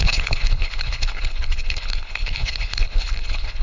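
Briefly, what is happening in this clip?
Mountain bike ridden fast over a dirt trail, heard from a chest-mounted camera: a continuous clatter and rattle of the bike over the rough ground with a low rumble underneath.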